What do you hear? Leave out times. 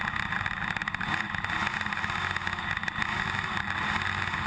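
IMCA stock car's V8 engine racing, heard from inside the cockpit along with a steady rattle. The engine pitch rises and falls over and over as the driver gets on and off the throttle.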